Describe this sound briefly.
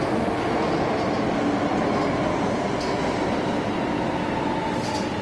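Singapore MRT Circle Line electric train running through a tunnel, heard from inside the carriage: a loud, steady rumble of wheels on rail with humming motor tones.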